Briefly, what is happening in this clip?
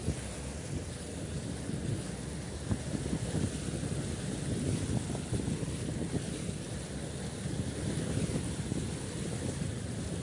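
Floodwater surging and splashing along the side of a vehicle as it drives through a flooded street: a continuous churning rush of water with a low rumble, rising and falling with the bow wave.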